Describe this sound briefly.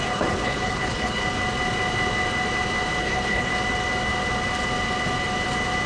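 Dutch AHOB level crossing bells ringing without a break while the crossing is closed, a steady ringing of several tones, warning that a train is coming.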